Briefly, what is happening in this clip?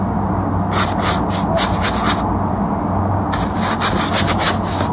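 Paintbrush scrubbing oil paint onto stretched canvas: spells of quick, scratchy back-and-forth strokes, four bursts with short pauses between them.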